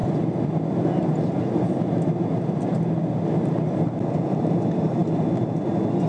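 Steady cabin noise inside a Boeing 777-200 airliner on descent: an even, low rumble of the jet engines and the airflow over the fuselage, with a faint steady hum under it.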